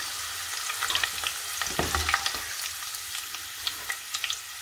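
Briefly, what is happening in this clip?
Potato fries deep-frying in a stainless-steel pot of hot oil: a steady sizzling hiss. A plastic slotted spoon clicks and scrapes against the pot now and then.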